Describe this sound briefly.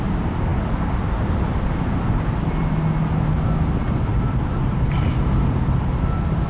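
Steady road traffic noise from passing cars.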